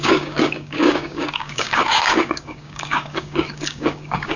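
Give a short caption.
Close-miked eating sounds: irregular crisp crunching and chewing of crispy snack sticks dipped in chocolate-hazelnut cream.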